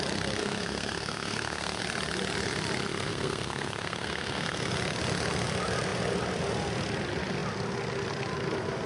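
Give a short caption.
Go-kart engines running steadily as karts lap the track.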